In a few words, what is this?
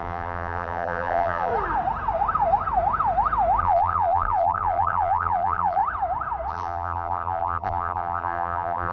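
ambulance siren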